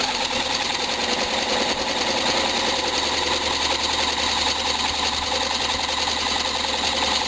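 Electric drill spinning a vertical-shaft lawnmower engine over through its starter cup for about eight seconds, a steady mechanical run with a fast even pulse that starts suddenly and winds down near the end. The engine is being cranked on HHO (hydrogen-oxygen) gas from an electrolysis cell instead of petrol and does not catch and run.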